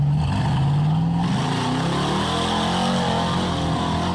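Rock-crawler buggy's engine revving hard under load as it climbs a steep mud bank, its pitch rising over the first second and a half and then held high and wavering.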